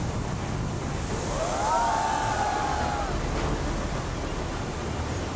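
Strong wind buffeting the microphone over the wash of sea surf. In the middle a drawn-out high-pitched sound rises, holds and falls away over about two seconds.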